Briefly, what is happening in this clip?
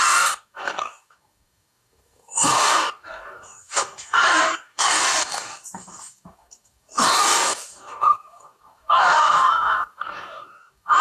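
A man breathing hard from exertion during push-ups: short, heavy breaths in quick succession.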